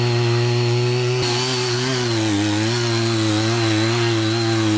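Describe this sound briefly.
A CY50 mini tiller's 43cc two-stroke engine runs steadily under load as its tines churn muddy soil.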